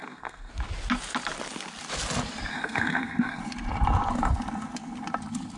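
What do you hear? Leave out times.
Sharp clicks, taps and small splashes of yabbies (freshwater crayfish) being handled into a plastic bucket of muddy water.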